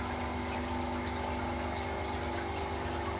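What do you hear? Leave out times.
Seawater flake ice machine running, heard from inside its ice drum: a steady machine hum with several held tones, over water running inside the drum.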